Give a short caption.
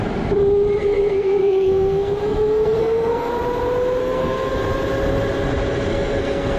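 Electric go-kart motor whining at speed, its pitch climbing slowly as the kart accelerates and dropping quickly as it slows for the corners, several times over, over a rough rumble from the kart's tyres and chassis.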